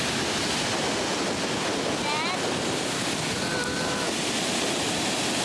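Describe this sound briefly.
Rough storm surf, stirred up by an approaching hurricane, breaking on the beach in a continuous rush of waves, with wind buffeting the microphone.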